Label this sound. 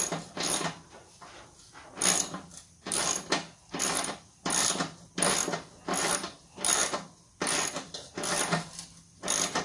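ratchet wrench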